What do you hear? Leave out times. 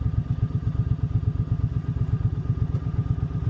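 2005 Suzuki Boulevard C50's 805cc V-twin engine.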